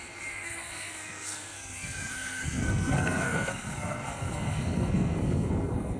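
Radio-controlled model F-16 jet on its takeoff roll: a steady high whine that drops in pitch about one and a half seconds in as the jet runs off down the runway. A loud low rushing noise comes in about two and a half seconds in and stays to the end.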